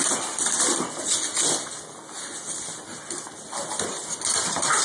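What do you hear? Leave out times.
A Cavalier King Charles Spaniel puppy and two bigger dogs play-wrestling: irregular scuffling of paws and bodies on a tile floor, with soft low grunts or play growls.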